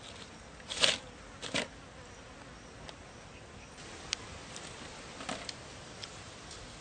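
Knife cutting through a roast duck on a woven basket: two short crunching cuts, a little after one second and at about one and a half seconds in, then a few small clicks as the meat is handled.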